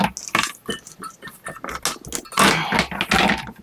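Handling of a plastic-and-acrylic stamping platform: a run of small plastic clicks and taps as the clear lid is closed and pressed down onto the card, then a couple of louder knocks about two and a half to three and a half seconds in.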